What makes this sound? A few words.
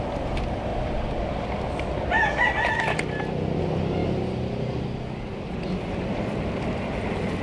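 rooster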